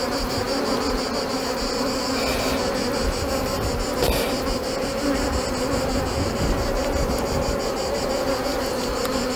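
Honeybees from an open hive buzzing in a steady hum. One short sharp click about four seconds in.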